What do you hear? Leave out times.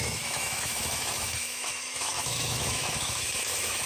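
Electric hand mixer running, its beaters churning sugar and a brown-butter mixture in a metal bowl.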